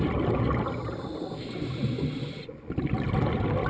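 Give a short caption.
Scuba regulator breathing heard through an underwater camera housing.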